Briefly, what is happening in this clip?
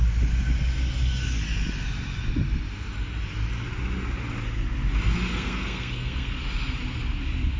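Road traffic: cars, vans and a bus moving past in slow traffic, engines running and tyres swishing by in several swells. Wind rumbles on the microphone.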